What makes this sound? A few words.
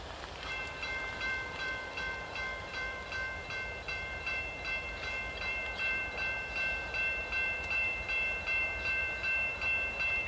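crossing bell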